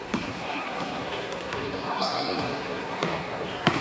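A basketball being dribbled on a hardwood court, a run of bounces over the murmur of players and spectators in the hall, with a short high squeak about two seconds in.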